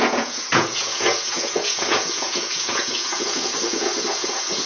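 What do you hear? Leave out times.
Toothbrush scrubbing teeth.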